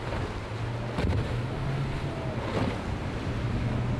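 Center-console boat with a Suzuki outboard motor running through choppy inlet waves: a steady engine hum over rushing, splashing water. A sharp thump comes about a second in.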